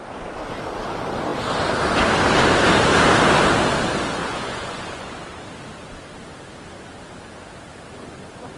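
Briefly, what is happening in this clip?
Ocean surf: waves breaking and washing in, the roar rising and falling in slow swells.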